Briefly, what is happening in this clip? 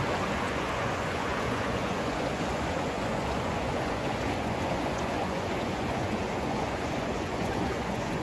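Shallow mountain creek rushing over a rocky riffle: a steady, even water noise.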